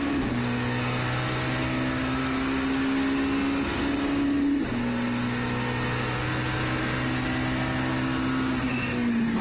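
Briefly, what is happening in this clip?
Volvo S40 TWR supertouring race car's five-cylinder engine at speed, heard from inside the stripped cockpit.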